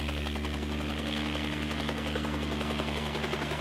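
Bell 47 crop-spraying helicopter hovering low, with a steady engine drone and rapid, even rotor chop.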